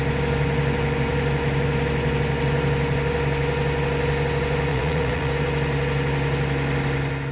Sound effects > Vehicles
VEHCar-Samsung Galaxy Smartphone, CU Start, Idle, Toyota Highlander Nicholas Judy TDC
A toyota highlander car starting and idling.